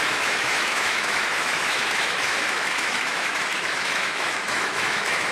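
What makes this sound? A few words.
applause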